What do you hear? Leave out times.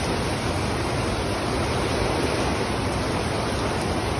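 Heavy rain pouring down onto wet pavement and puddles, a steady, even hiss.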